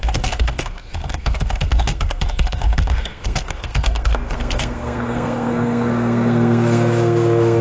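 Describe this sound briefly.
Two spells of dense, rapid clicking and rattling with a quieter gap between them.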